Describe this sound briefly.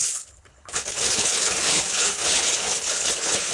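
Dry egg noodles shaken out of a plastic bag into a pot of boiling broth, a dense rattle and crinkle.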